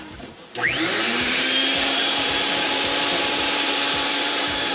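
A small motor whirring: it spins up quickly about a second in, runs at a steady pitch with a hiss for about four seconds, then winds down near the end.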